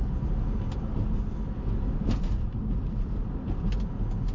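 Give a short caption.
A car driving, with a steady low rumble of road and engine noise.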